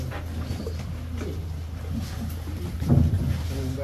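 A small tour boat's motor runs with a steady low drone as the boat moves slowly along the cave walls, with a brief louder low rumble a little past two and a half seconds in.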